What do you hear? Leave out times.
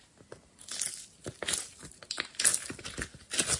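Glossy slime being peeled out of a thin, flexible plastic mold and squeezed by hand.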